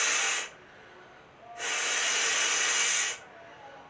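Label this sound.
beach ball inflation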